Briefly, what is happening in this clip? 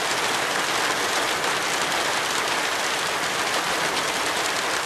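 Heavy rain falling steadily on a car, heard from inside the car as an even, unbroken hiss.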